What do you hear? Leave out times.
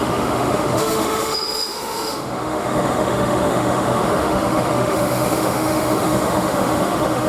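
Diesel locomotive hauling a track-inspection car, approaching slowly and growing louder, its engine running with a steady low hum.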